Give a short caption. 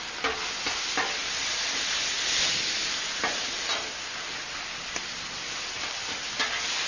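Meat and shrimp in sauce sizzling steadily on a Blackstone steel flat-top griddle, while a metal spatula scrapes and clacks against the griddle surface as the food is turned.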